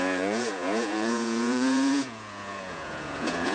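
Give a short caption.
2018 Yamaha YZ250X's two-stroke single-cylinder engine revving up and down with the throttle while riding, its pitch rising and falling over and over, with a few short drops when the throttle is shut.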